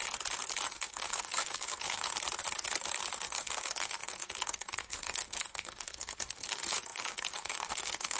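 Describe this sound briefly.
Computer keyboard hammered with fast, frantic typing: a loud, dense clatter of keystrokes that sounds like rain.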